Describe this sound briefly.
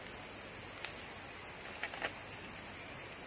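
Steady, high-pitched drone of insects in the rainforest.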